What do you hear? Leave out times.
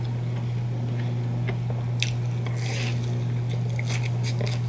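Close-miked crunchy bites and chewing of a hash brown.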